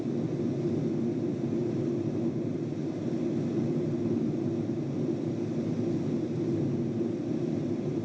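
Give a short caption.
Steady, loud cabin noise inside a Boeing 777-200 airliner climbing at speed: engine and airflow noise heard at a window seat, unchanging throughout.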